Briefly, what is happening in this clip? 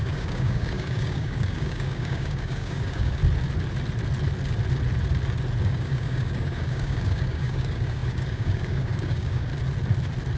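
Steady cabin noise inside a car driving in heavy rain: a low rumble of engine and road under rain falling on the windshield and body.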